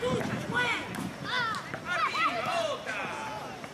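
Voices calling out across a football pitch, fainter than close-up speech, with a few short knocks of a football being kicked.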